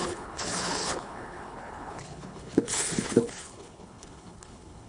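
Pressure washer spraying water on a soapy car body in two short bursts, its pump humming under the hiss. About three seconds in, a wash sponge squeaks and squishes a few times on the wet paint.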